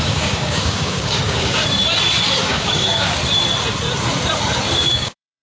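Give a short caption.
Voices of people talking in the background over a steady low outdoor rumble.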